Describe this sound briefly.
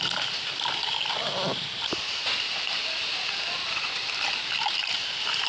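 Soapy water sloshing and splashing in a plastic bucket as a puppy is scrubbed by hand, in irregular bursts over a steady high hiss.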